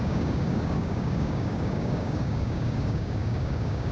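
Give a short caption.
Vehicle engine running while driving a winding road.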